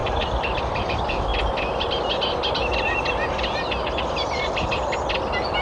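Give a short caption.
Eurasian reed warbler singing: a long, unbroken run of fast, chattering, repeated notes, heard over a steady background hiss.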